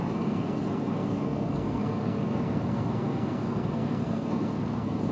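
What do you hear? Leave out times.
Mercedes-Benz Citaro C2 city bus's engine idling steadily while the bus stands still.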